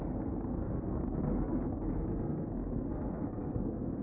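Steady, deep noise of NASA's Space Launch System rocket in flight, heard from the ground, with its two solid rocket boosters and four RS-25 core-stage engines firing.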